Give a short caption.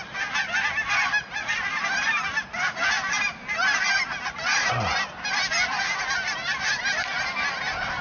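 A large flock of geese calling in flight overhead, a dense chorus of many overlapping honks.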